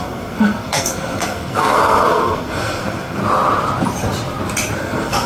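Heavy breathing and sniffing of a person eating very hot chili noodles, with two louder hissing breaths about two and three and a half seconds in. The breathing is a reaction to the burn of the chili. A few light clicks of forks against plastic bowls are heard between the breaths.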